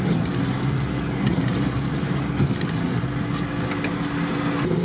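Stock UAZ's engine running steadily, heard from inside the cabin as an even low hum, with faint high-pitched squeaks and ticks scattered through it.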